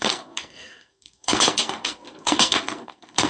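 Sharp hard-plastic clicks and clatter from a B-Daman toy marble shooter being worked and fired, with a marble knocking against plastic blocks and the tray. The clicks come in four quick runs with short quiet gaps between them.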